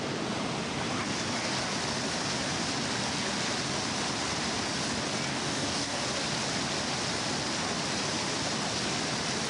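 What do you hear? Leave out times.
Steady roar of Niagara Falls: an even, unbroken rush of falling water.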